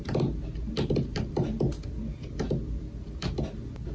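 Typing on a 13-inch MacBook Pro's built-in keyboard: a run of short, irregular key clicks, several close together about a second in and a couple more near the end.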